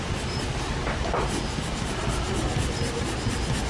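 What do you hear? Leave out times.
Pencil lead scratching faintly across drawing paper as lines are drawn.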